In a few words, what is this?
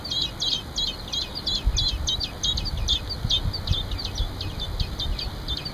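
baby bird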